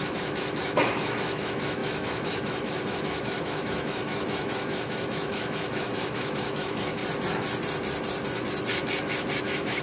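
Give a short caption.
CO2 laser engraving machine raster-engraving a rubber stamp sheet: the laser head shuttles rapidly back and forth on its gantry in a fast, even rhythm over a steady machine hum.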